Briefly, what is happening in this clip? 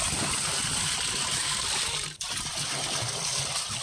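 Water pouring steadily into a drum as it is filled.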